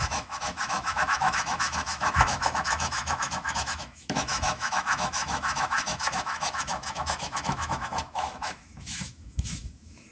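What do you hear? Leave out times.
A coin scraping the coating off a paper scratch-off lottery ticket in rapid back-and-forth strokes.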